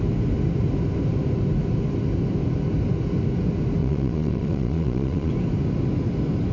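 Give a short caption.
Steady cabin noise inside a Boeing 737-800 descending: a low, even rumble of airflow and the CFM56-7B turbofan engines, with faint steady engine tones over it.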